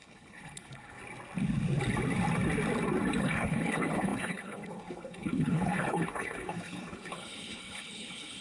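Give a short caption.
Scuba regulator exhaust underwater.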